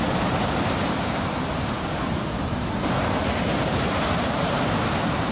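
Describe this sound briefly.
Sea surf breaking and washing up onto a sandy beach.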